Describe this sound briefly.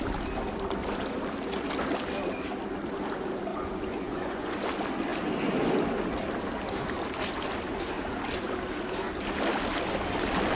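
River water washing and lapping.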